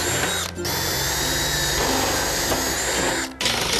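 Cordless drill running in long bursts as it drills and screws through the steel roof sheet's side channel. The motor whine stops briefly about three-quarters of a second in and again near the end.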